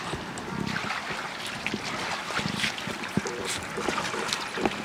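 Wet hands squeezing and kneading a lump of sticky dough bait, giving scattered soft squelching clicks over a steady background hiss.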